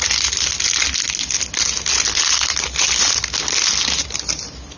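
Crinkly blue plastic wrapper being crumpled and pulled open by hand to free a camera battery pack: a dense run of crackling that dies away about four and a half seconds in.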